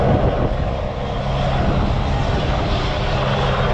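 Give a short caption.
RAF Puma helicopter running on the ground, its engines and rotor making a steady, loud drone.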